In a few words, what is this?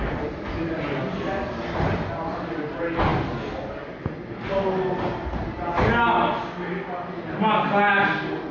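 wrestling ring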